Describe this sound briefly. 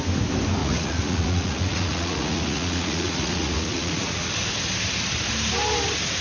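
Steady outdoor rushing noise with a low rumble, the kind wind makes on a phone microphone, with faint distant voices now and then.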